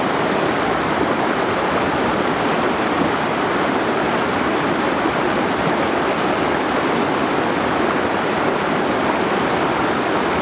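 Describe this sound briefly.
Whitewater rapids rushing steadily: a loud, even wash of churning river water with no breaks.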